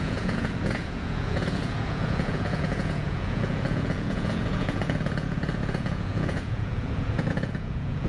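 Yamaha RX-King 135cc single-cylinder two-stroke motorcycle engine running under way, a steady loud exhaust note heard from the rider's seat.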